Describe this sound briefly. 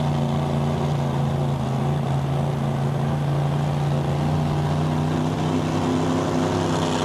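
Alcohol-burning V8 of a top alcohol funny car running.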